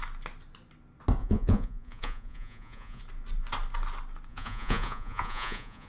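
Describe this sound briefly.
Trading card box and its wrappers being torn open and crinkled by hand, with irregular crackling, rustling and small clicks of cardboard and cards being handled.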